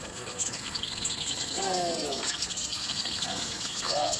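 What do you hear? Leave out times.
A flock of European goldfinches twittering, with many quick high chirps overlapping.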